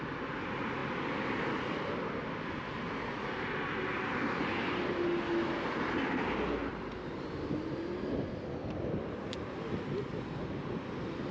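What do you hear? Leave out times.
Wind rushing over the microphone with road noise from a moving electric scooter, rising and falling in loudness.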